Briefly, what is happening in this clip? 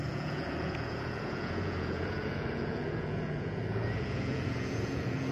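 Diesel engine of a loaded tipper truck pulling away over rough dirt, running steadily under load.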